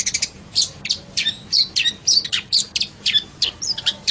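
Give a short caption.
Long-tailed shrike (cendet) singing: a fast, continuous run of short, sharp chattering notes.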